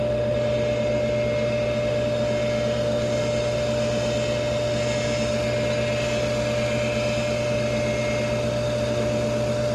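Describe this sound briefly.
Tool post grinder running with a steady whine, its white wheel grinding the teeth of a horizontal-mill cutter.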